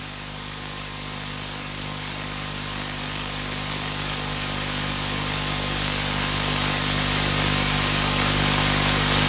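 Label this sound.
static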